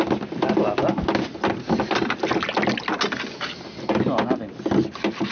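A busy run of sharp knocks and taps, with people talking faintly underneath.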